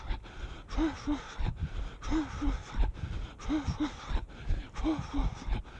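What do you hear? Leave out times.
A jogger breathing hard in a steady rhythm.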